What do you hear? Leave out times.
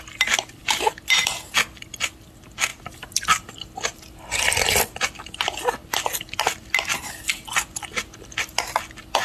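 Close-miked eating of udon broth and toppings from a spoon: wet chewing and smacking throughout, broken by three longer slurps.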